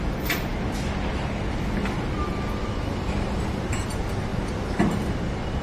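Heavy machinery of a truck-unloading platform with a loaded lorry on it: a steady loud rumble with a constant low hum, and a few sharp metallic clinks.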